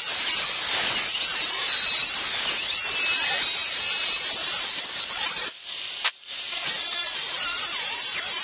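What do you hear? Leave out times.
Benchtop jointer-planer running and cutting a wooden board fed along its fence. The cutting noise comes in several stretches that start and stop abruptly.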